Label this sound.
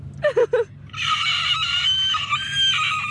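human voice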